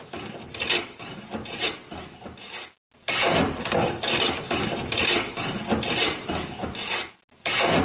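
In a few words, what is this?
scraping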